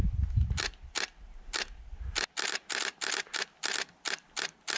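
Camera shutter firing over and over, single frames at first, then a rapid burst of about six frames a second from about two and a half seconds in. A low rumble on the microphone underlies the first half and stops suddenly as the burst begins.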